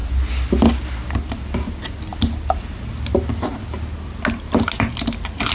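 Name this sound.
slime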